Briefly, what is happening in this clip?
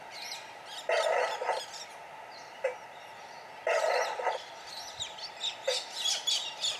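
Coal-shovelling effect played by a model steam locomotive's sound card: two scrapes of a shovel in coal, with short clinks between them. Birds chirp in the background.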